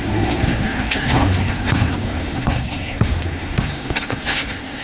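A basketball dribbled on a concrete court: a series of sharp single bounces, roughly one every two-thirds of a second, starting about a second in.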